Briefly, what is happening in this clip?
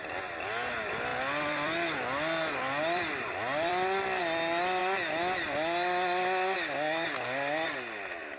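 Petrol chainsaw cutting into a tree trunk.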